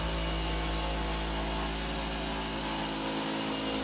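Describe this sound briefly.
Ryobi jigsaw cutting through particleboard along a marked line.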